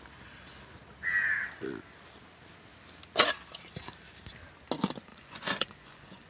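Aluminium lids knocking against an aluminium cooking pot as they are set on, three sharp clinks in the second half. A crow caws once about one and a half seconds in.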